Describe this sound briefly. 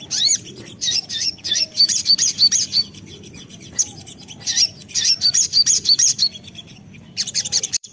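Male olive-backed sunbird (sogon) singing.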